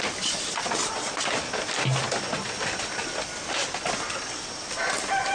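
Irregular light footsteps and knocks of a carried metal pot, with a short pitched call near the end.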